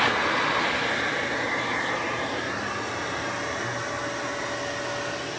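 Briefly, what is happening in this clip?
Dyson Cinetic Big Ball upright vacuum running with its hose and tool in use.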